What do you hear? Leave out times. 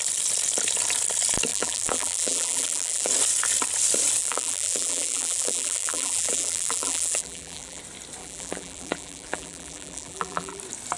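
Shallots and garlic cloves sizzling in hot oil in a pot, with the ladle clicking and scraping against the pot as they are stirred.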